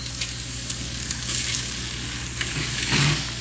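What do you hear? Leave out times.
Sany SY50U mini excavator's diesel engine running steadily while its Mongo flail mulcher head cuts brush, with scattered sharp cracks and snaps as the flails chip wood.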